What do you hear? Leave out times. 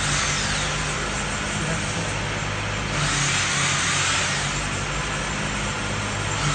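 Handheld electric drill running steadily, turning a tool down inside a cylinder bore of a Ghazi 480 tractor engine block, with a rasping scrape of metal that swells and eases.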